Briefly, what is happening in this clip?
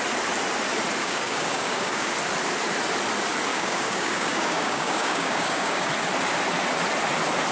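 Fast-flowing floodwater rushing through a flooded street, a steady rush of water with no pauses.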